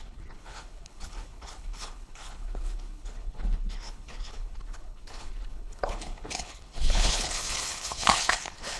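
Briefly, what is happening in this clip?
Hand work filling cardboard egg-carton seed cells with potting soil from foam cups: soil scraping and spilling, cups and cardboard rustling and crinkling, in many small scrapes and clicks.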